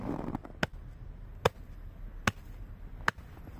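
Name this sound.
angle grinder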